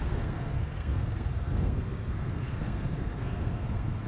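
Steady wind noise on the microphone and road noise from a motorbike riding through city traffic, mostly a low, even rumble.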